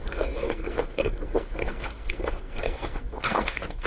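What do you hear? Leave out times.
A person biting and chewing braised pork belly close to a clip-on microphone, with many short wet mouth clicks coming irregularly.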